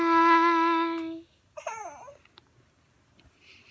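A boy singing a wordless lullaby note, held steady for about a second and a half, then a brief voice sliding down in pitch.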